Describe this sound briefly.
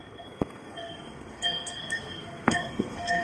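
Metal livestock bell clanking in irregular runs of strokes, each ringing at the same clear pitch.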